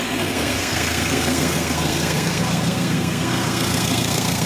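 Mahindra Bolero pickup's diesel engine idling steadily, just after being started. It is running again after its accident-damaged wiring was reconnected. The idle note shifts and settles just under a second in.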